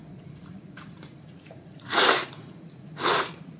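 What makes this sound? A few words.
noodle slurping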